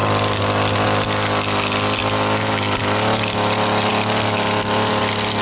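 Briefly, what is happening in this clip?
Stick edger's small engine running steadily at high speed, its blade cutting a bed edge through soil and turf with an uneven gritty crackle.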